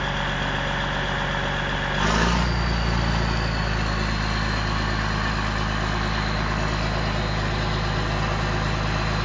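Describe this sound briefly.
Big turbo diesel engine of a heavy wheeled machine running cold, with a thin high turbo whine over the steady engine note.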